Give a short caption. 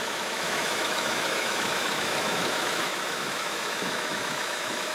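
Chevrolet Aveo's E-TEC II 16-valve four-cylinder engine idling steadily, heard from above the open hood.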